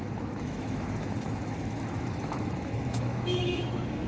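Street traffic noise: a steady low rumble from cars on the road, with a brief high tone near the end.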